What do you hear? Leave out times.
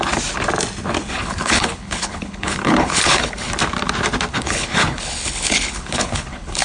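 A printed cardboard box being pried open by hand, its glued end flap scraping and tearing away, with crinkling and rustling and several sharp cracks as the card gives way.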